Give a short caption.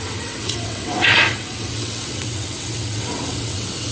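Steel ladle scraping roasted peanuts out of a pan and tipping them onto a plate: a few separate metal scrapes and clinks.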